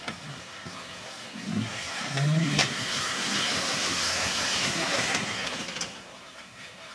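Ford Raptor pickup's engine revving hard as the truck tries to pull itself out of deep mud, its spinning wheels churning mud and water. The revs rise about one and a half seconds in, then a long rush of spinning-tyre and splashing noise fades toward the end.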